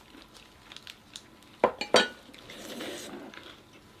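Dishes and cutlery clinking at a meal table, with three sharp clinks close together about two seconds in.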